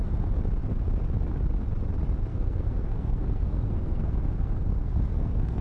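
Harley-Davidson Street Bob's Milwaukee-Eight 114 V-twin engine running steadily at highway cruising speed, its deep rumble mixed with a rush of wind and road noise.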